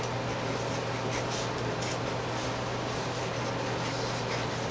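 Short, irregular scratches of writing, marker or pen, over a steady low room hum.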